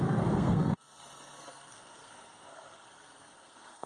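Cabin rumble of a Jeep driving on a rough dirt road, which cuts off suddenly about a second in, leaving a faint, even hiss.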